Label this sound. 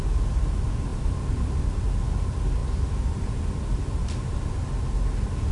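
room tone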